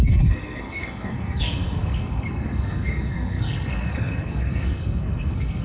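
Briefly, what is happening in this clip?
Dawn chorus outdoors.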